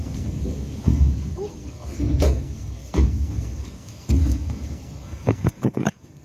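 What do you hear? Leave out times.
A person climbing scaffolding.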